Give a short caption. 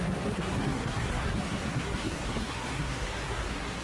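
Thunderstorm: steady rain with a low rumble of thunder underneath.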